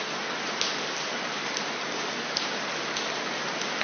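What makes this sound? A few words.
rain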